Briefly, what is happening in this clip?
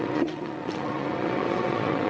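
Schwabe DG75 straight-ram hydraulic platen press running.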